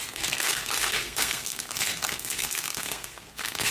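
Small clear plastic zip bags of diamond-painting resin drills crinkling as they are handled and shuffled in the hands. There are many irregular crinkles, with a short pause a little after three seconds in.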